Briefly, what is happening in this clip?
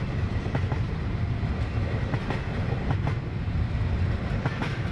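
Container wagons of a freight train rolling past on the rails: a steady low rumble with many short clicks of wheels over rail joints.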